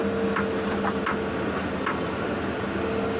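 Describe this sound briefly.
Excavator engine and hydraulics running steadily, heard from inside the closed cab, with a steady tone over the engine noise.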